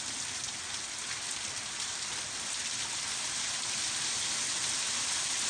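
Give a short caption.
Heavy rain pouring down onto a driveway, garden and the roof edge.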